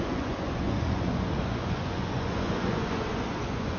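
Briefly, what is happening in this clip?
Steady city road traffic noise.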